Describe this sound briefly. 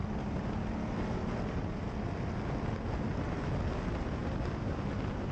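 Pure stock race car engine running hard at racing speed, mixed with heavy wind rush on the microphone. The engine pitch rises and falls slightly through the turns.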